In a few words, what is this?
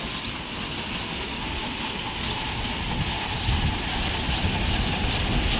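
steam locomotive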